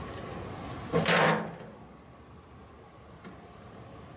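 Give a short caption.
Hand tool set down onto the sheet-metal top of a microwave oven.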